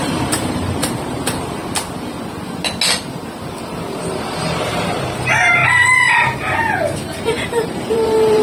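Knife clicking and tapping against a durian's spiky husk, with a sharp clack about two and a half seconds in. In the second half a rooster crows, the loudest sound, ending in a long held note.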